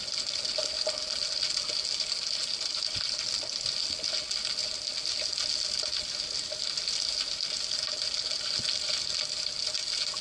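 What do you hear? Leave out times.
Underwater ambience picked up by a camera on a speargun: a steady, dense crackle of tiny clicks from the rocky seabed.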